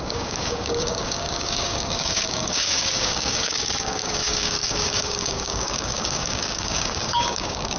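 A small fire of wood shavings and bark catching in a stainless steel camp stove's fire base: sharp crackles throughout, with a brief louder hissing rush about two and a half seconds in as the flames take hold.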